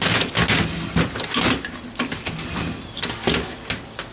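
Irregular metal clicks and clanks as large plumber's pliers grip and turn the freed threaded end cap of a forklift hydraulic power steering cylinder to unscrew it. The louder knocks come near the start, about one and a half seconds in, and about three and a half seconds in.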